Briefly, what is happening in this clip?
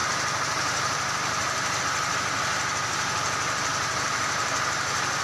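Engine-driven mobile rice huller running steadily while unhusked rice is milled through it, its engine hum and the rushing of grain overlaid by a steady high whine.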